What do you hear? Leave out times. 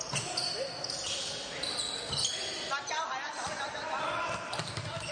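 A basketball bouncing again and again on a hardwood court, with players' voices, echoing in a large sports hall.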